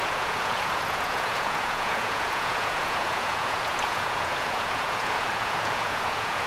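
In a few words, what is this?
ambient noise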